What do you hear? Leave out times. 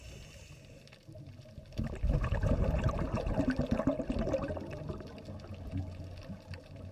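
Scuba diver's regulator breathing heard underwater through a GoPro's waterproof housing.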